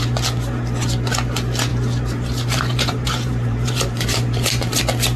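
Tarot cards being shuffled by hand: a run of quick papery card clicks that grows louder and denser toward the end.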